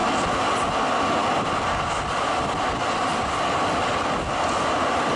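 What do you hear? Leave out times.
Zürich tram rolling along its rails, heard through an open window: a steady rush of wheels and running gear with a humming tone.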